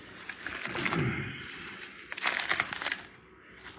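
Clear plastic stretch wrap crinkling and rustling as it is handled, in irregular bursts, loudest a little over two seconds in.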